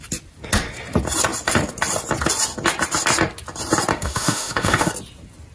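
Plastic engine oil filler cap being twisted off by hand: a run of faint scratches and small clicks from the cap turning in its threads, with a sharper click about a second in.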